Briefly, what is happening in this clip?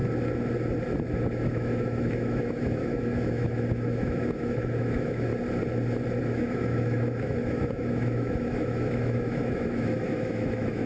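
Fishing boat's engine running steadily at speed, a constant hum over the rush of water churned up in its wake.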